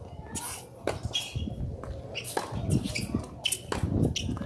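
Tennis ball struck by racquets in a rally on a hard court: sharp pops about a second apart, over a low background rumble.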